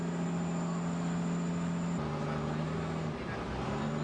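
Engine of a motorized outrigger boat running with a steady, loud drone. About halfway through its pitch steps down a little and wavers briefly before settling again.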